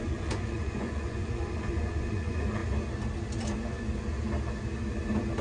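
Steady running rumble of the Spacia X electric express train, heard from inside a small compartment on board. A few light clicks come through it as a fold-down plastic baby changing table is handled and lowered.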